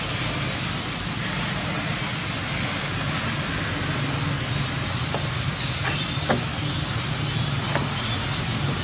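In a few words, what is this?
ambient noise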